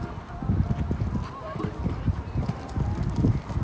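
Horse cantering on a sand arena: rhythmic hoofbeats on the sand, growing louder as the horse comes closer near the end.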